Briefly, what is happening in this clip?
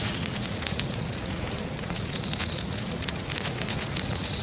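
Dry grass burning slowly, crackling with many small scattered pops over a steady low rumble.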